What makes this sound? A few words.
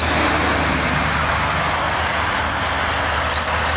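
skylark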